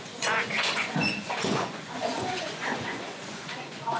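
Indistinct voices and short bursts of bustle as a class breaks up, with several brief sounds in the first couple of seconds and softer ones after.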